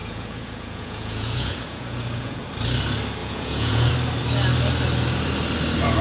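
A low engine rumble, like a motor vehicle running nearby, growing louder about two and a half seconds in, with a few short bursts of hiss.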